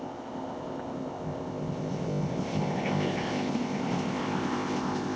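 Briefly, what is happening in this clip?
Steam-hauled special train led by the A4 Pacific Union of South Africa passing at speed.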